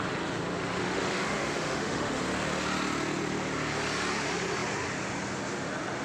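Motor scooter engine running steadily at idle, over street traffic noise.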